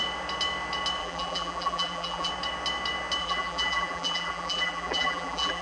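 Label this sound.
electric train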